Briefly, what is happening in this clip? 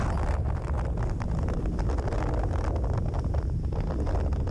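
Kawasaki Z800 inline-four engine running at highway speed, mostly buried under heavy wind buffeting on the microphone.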